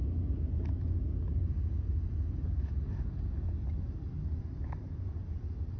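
Low, steady rumble of a car driving slowly, heard from inside the cabin, with a few faint knocks.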